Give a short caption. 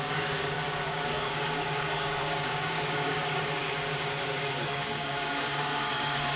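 Six-rotor multicopter's electric motors and propellers humming steadily while it hovers. The hum grows gradually louder as it comes closer.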